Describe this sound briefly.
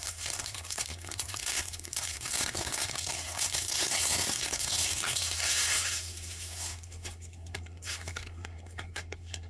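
Plastic shrink wrap being torn and peeled off a CD jewel case.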